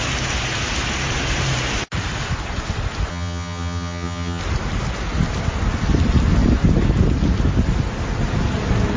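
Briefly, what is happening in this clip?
Heavy tropical rain pouring down steadily onto the road and pavement.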